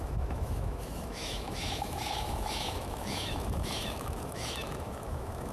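Hot coffee being poured from a Coleman aluminum percolator into a ceramic mug, the stream splashing in uneven spurts about twice a second, starting about one and a half seconds in and stopping a few seconds later.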